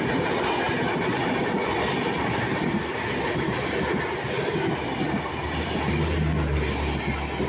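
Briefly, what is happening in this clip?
New Delhi–Dibrugarh Rajdhani Express passing close on the adjacent track, a steady loud noise of its coach wheels running on the rails.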